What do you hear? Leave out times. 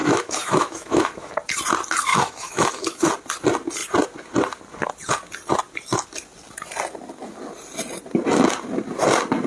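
Close-miked chewing of crushed ice.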